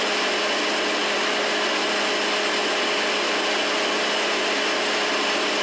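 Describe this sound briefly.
Helicopter cabin noise in steady cruising flight: an even rush of engine and rotor noise with a few steady tones running through it, unchanging in pitch and level.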